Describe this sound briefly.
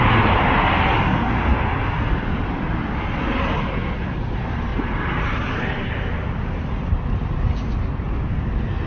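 Outdoor noise during a bicycle ride.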